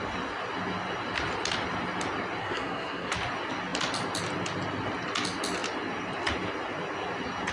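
Computer keyboard keys and mouse buttons being pressed: about ten sharp, short clicks at irregular intervals over a steady faint hiss and low hum.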